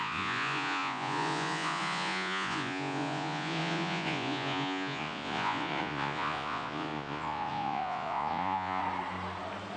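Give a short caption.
Rally cars racing past on a tarmac street stage, their engines revving hard and falling away again and again through gear changes and braking, with tyres squealing.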